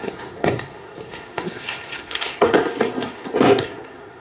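Plastic mixer-grinder jar being handled and set down onto the motor base, giving a few sharp knocks and clunks, the loudest about three and a half seconds in.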